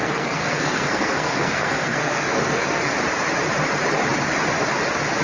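Shallow rocky stream flowing over small rapids, a steady sound of running water.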